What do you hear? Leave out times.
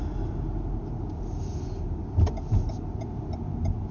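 Car interior road noise: a steady low rumble of engine and tyres while driving.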